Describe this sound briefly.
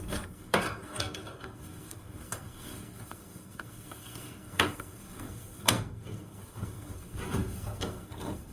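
Steel wrecking bar scraping, rubbing and clinking against an old two-inch metal bathtub drain flange as it is levered around to break the flange loose.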